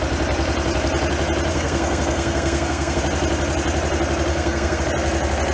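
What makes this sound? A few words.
motorcycle engine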